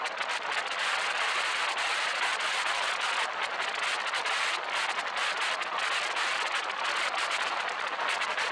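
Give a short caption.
Steady rushing wind and road noise from a car driving along a paved road, heard through a camera microphone on the car's roof, with a fine crackle of wind buffeting the microphone.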